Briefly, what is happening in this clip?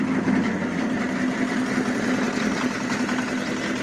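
Small horizontal single-cylinder diesel engine running steadily, turning an areca nut splitting machine through a V-belt and chain drive.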